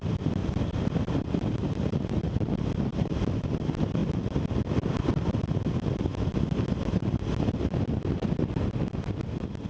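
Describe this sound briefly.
Wind rushing and buffeting over the microphone of an action camera mounted on a BMW R1200RT motorcycle riding at about 35 mph, with a steady low rumble from the bike and road beneath.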